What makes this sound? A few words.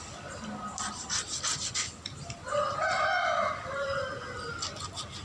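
rooster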